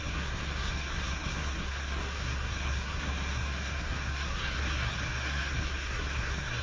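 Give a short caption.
Heavy asphalt truck's diesel engine running steadily while its spreader body lays asphalt.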